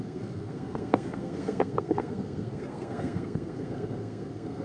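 Steady wind and sea noise around a small boat at sea. A quick run of five or six light clicks comes between about one and two seconds in.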